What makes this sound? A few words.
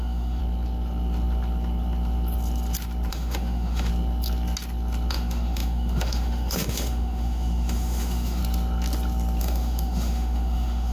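spoon tapping ice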